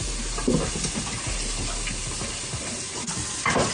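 Kitchen faucet running into a pot in the sink while small red potatoes are rinsed and rubbed by hand, a steady splashing. A knock against the pot just under a second in and a louder clatter near the end.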